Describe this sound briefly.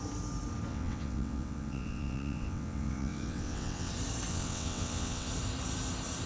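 Hot air rework station blowing a steady hiss of hot air onto the board to reflow the solder under the BGA RAM chips, with a fume extractor fan running underneath.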